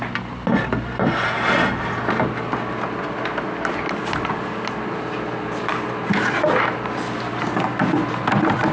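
Small wooden drawers of an old apothecary cabinet being handled: scattered knocks, clicks and wooden rubbing as drawers with glass knobs are pulled open and pushed shut, the loudest knocks about half a second in and near the end. A steady low hum runs behind them.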